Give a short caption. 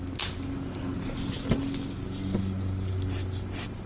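Felt-tip markers being handled while colours are swapped: a few sharp plastic clicks.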